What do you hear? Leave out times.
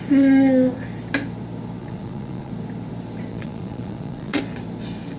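A metal spoon and fork clinking against a plate as food is scooped.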